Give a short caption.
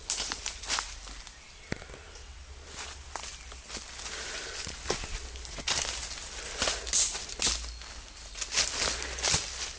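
Footsteps of a person walking a forest trail over leaf litter, twigs and gravel, an uneven run of scuffs and sharp snaps.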